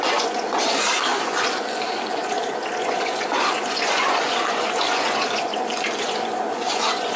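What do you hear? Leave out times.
A plastic slotted spoon stirring shell pasta and shredded cheese in a metal pot, with wet stirring noises and irregular scrapes and knocks against the pot.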